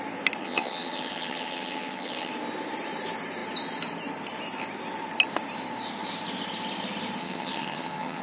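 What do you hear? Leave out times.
Birds chirping in short clusters now and then over a steady outdoor background hiss.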